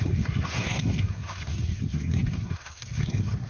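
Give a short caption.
Shallow river water running and trickling over stones, with a low, uneven rumble that swells and fades over it.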